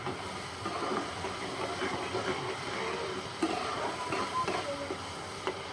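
A spatula stirring and scraping through a wet tomato-onion masala in a kadhai, the masala simmering with a little water just added, with a few faint knocks of the spatula against the pan.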